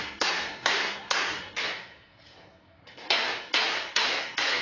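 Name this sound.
hammer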